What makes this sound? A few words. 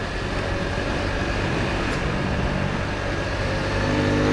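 motorcycle engine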